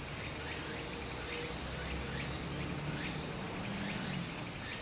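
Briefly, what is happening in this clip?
Cicadas singing in a steady, high-pitched chorus, with a shallow stream flowing over rock beneath it.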